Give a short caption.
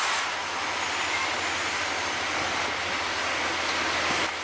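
Steady highway traffic noise from trucks on the move: engine and tyre rumble with rushing road and wind noise, heard from a moving vehicle.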